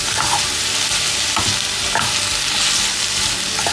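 Sliced onions sizzling as they shallow-fry in hot oil in a non-stick pan, stirred with a wooden spatula. The spatula knocks against the pan about four times, loudest about one and a half and two seconds in.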